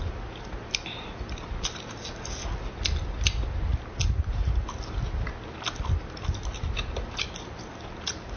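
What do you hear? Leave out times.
A person chewing and biting a mouthful of saucy stir-fried food close to the microphone: soft thudding chews with many sharp, wet mouth clicks.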